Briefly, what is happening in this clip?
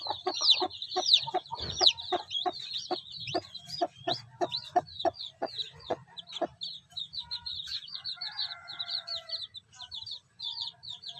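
Newly hatched chicks peeping continuously under a broody hen.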